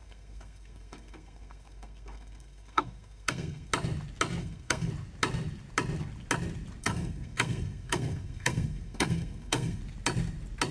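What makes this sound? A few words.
electric drill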